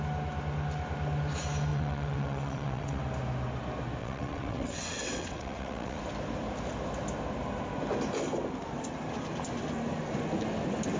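EMD GP9 diesel locomotive, with its 16-cylinder two-stroke 567 engine, rolling slowly past with its train. A steady low engine drone gives way about four seconds in to rolling wheel and rail noise, with a few brief high-pitched bursts.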